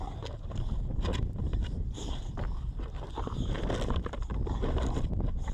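Wind rumbling on the microphone, with frequent short scuffs and clicks from two dogs' paws scrabbling on gravel as they tussle over a plastic frisbee.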